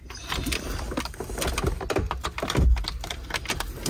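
Irregular light plastic clicks and rattles of wiring connectors being handled and pushed onto the back of a dashboard climate-control part.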